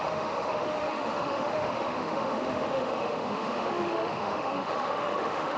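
Radio-controlled model trucks running: a steady mechanical whir from their small motors and drivetrains, easing slightly in the low end about four and a half seconds in.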